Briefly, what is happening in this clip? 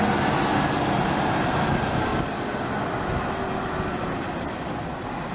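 Hino Selega diesel coaches in street traffic.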